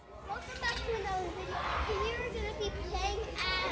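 Children's voices shouting and chattering over one another, with a louder high-pitched cry near the end and a steady low rumble underneath.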